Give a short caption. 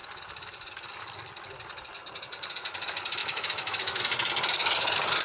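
A 16mm-scale narrow-gauge live-steam model locomotive running with a rapid, even beat as it approaches and passes close by hauling its train.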